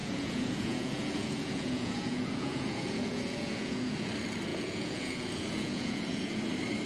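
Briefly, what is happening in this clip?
A pack of two-stroke racing scooters running together, giving a dense, steady engine buzz whose pitches waver slightly.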